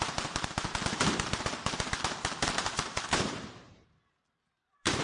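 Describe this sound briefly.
Italian street firework 'batteria'.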